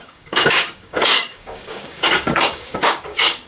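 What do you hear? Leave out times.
Wooden boards being slid across a tabletop and knocked together edge to edge.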